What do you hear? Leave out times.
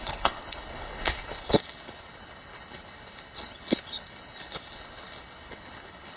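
A hatchet chopping fresh green wood on a chopping block.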